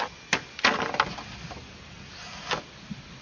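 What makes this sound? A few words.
knocks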